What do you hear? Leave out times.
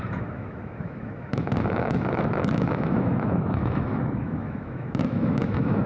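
Fireworks salute.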